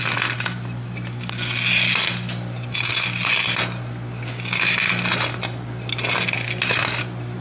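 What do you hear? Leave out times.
Glass beer bottle being scored in a bottle cutter, turned by hand so the cutting wheel scratches around the glass.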